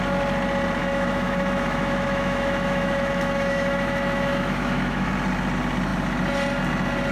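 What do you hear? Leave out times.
John Deere 3032E compact tractor's diesel engine running steadily, with a high whine that comes and goes over it several times; this whine is the abnormal noise.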